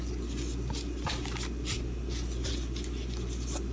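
Gloved hands spreading and pulling apart shredded kunafa pastry strands on a plastic cutting board: a soft, scratchy rustling with one sharper tap about a second in, over a steady low hum.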